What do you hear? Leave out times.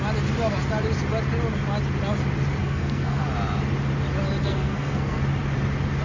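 Steady engine drone and road noise heard from inside a moving vehicle's cabin, holding an even pitch and level, with faint voices underneath.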